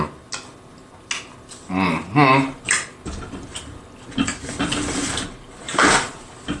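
Close-up mouth sounds of eating seafood boil: wet chewing, lip smacks and slurping of the sauce off a spoon, with a couple of short murmurs through a full mouth and one louder noisy sound about five and a half seconds in.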